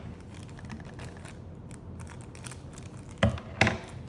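Small plastic doll accessories and their packaging handled on a wooden tabletop: light clicks and rustles, with two sharper knocks close together near the end as pieces are set down.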